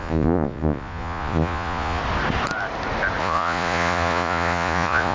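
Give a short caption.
Wind buffeting the microphone of a bike-mounted camera while riding.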